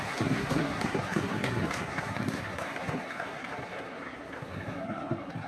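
Large outdoor crowd applauding, with many voices calling out, easing off slightly toward the end.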